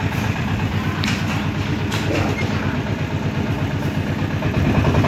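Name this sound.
engine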